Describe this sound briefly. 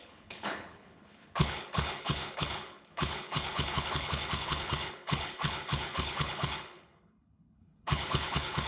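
Airsoft electric gun firing full-auto in several bursts: a rapid, even mechanical rattle of shots.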